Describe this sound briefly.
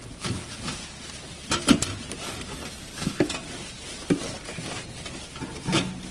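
Irregular small clicks, taps and knocks of hands handling and fitting a small oil pump and its wiring on a metal frame.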